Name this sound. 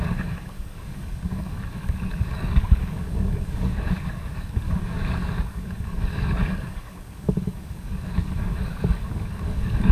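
kayak paddle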